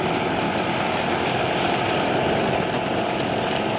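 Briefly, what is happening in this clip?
Small outboard motor running steadily as the boat moves along.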